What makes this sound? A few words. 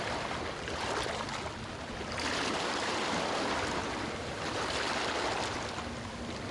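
water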